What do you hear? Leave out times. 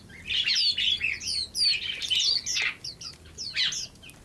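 Small songbirds chirping and twittering without pause, many short high notes overlapping.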